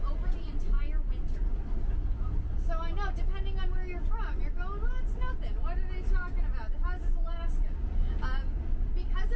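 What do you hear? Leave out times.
Steady low engine and road rumble inside a moving vintage tour bus, with a voice talking over it throughout.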